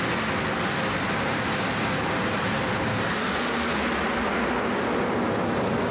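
The multi-supercharged engine of the THOR custom show truck running steadily, a dense, even mechanical noise.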